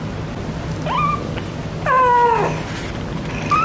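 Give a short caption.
18-day-old kittens mewing: about five thin, high cries, each falling in pitch.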